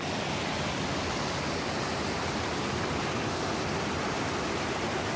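Water rushing steadily over rapids at a small dam, an even, unbroken rush of white water.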